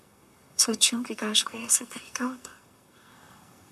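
A woman speaking softly in a hushed, near-whispered voice for about two seconds, starting about a second in; faint room hiss around it.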